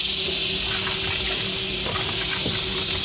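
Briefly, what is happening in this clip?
Thin dash-cam cable being pulled and gathered by hand over carpeted trunk lining, giving light scattered clicks and rustles over a steady background hiss.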